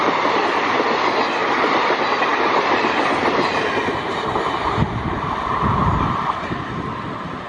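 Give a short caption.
Passenger train passing close by at speed, hauled by a WAP-7 electric locomotive. As the locomotive goes by, a whine drops in pitch.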